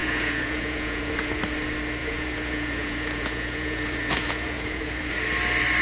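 Compact 18 hp tractor engine running steadily under load as it hauls the stump out through the pulley rigging, with scattered sharp cracks as the roots tear. It gets louder past the middle, then its pitch falls near the end as it throttles back.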